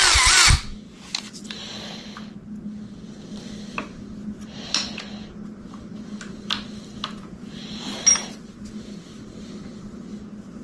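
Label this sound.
cordless ratchet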